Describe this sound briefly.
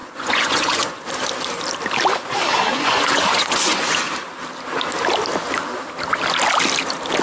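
Oar strokes splashing and choppy water slapping against the hull of an inflatable PVC boat being rowed, in irregular surges of splashing.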